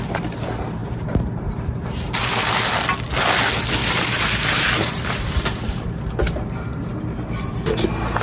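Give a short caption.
Packaging being handled by hand as parcels are unpacked: plastic wrap, paper packets and cardboard crinkling and rustling in irregular bursts.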